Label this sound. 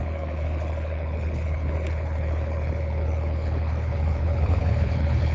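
tractor engine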